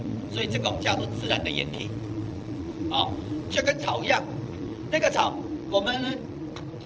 300台灣新竹市香山區長興街262巷36號 - 紅樹林解說
新竹驚奇海岸(張登凱老師解說香山溼地)